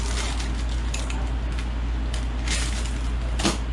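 Plastic packaging bag rustling and crinkling in the hands in short, faint bursts, with one sharp tap about three and a half seconds in, over a steady low hum.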